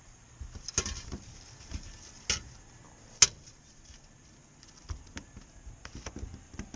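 Scattered clicks and knocks of a landing net and its long aluminium pole being handled on a pontoon boat deck and rail. The sharpest knock comes about three and a half seconds in, and a quicker run of small knocks follows a couple of seconds later.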